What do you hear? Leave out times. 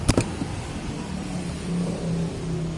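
Tanika brush cutter engine running in a short, unsteady burst.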